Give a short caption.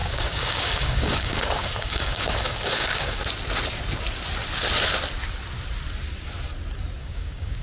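Hammock tree straps and their metal buckles being handled and threaded: intermittent rustling of the webbing and small clicks, in uneven clusters, with a few footsteps on dry leaf litter.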